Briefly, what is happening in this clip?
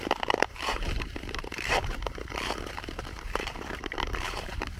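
Ice skate blades scraping and crunching across lake ice in an uneven, continuous run of strokes.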